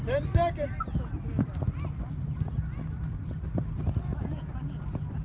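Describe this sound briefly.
Voices of youth soccer players calling out across an open field.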